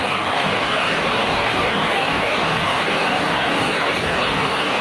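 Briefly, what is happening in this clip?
Heavy rain pouring: a loud, steady rushing hiss with no breaks.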